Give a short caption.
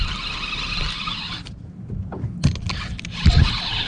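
Handling sounds of a spinning rod and reel in a small aluminium boat.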